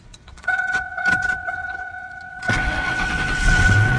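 Ford F-150 pickup being started. A steady dash warning chime comes on under a second in, and the starter cranks from just past the middle. The engine catches about a second later, revs up briefly and settles into a steady idle, a successful start on a truck that is due for a new starter solenoid.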